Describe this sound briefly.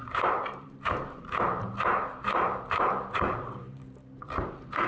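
Chef's knife chopping fresh parsley on a wooden cutting board.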